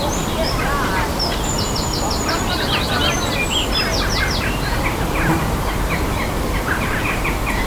Grantchester Meadows, Cambridge, UK - Grantchester Meadows Late June Evening
Grantchester Meadows on a June evening. Zoom F1 and Zoom XYH-6 Stereo capsule attached to a tree in the meadows along the river footpath. Light wind gently rustling the leaves of the trees, birdsong and passers-by. Quieter than usual (even with the lockdown) given a colder turn in the weather.